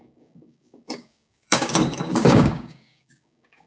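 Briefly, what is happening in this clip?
Metal parts of a scooter's variator clinking and knocking as it is taken apart by hand.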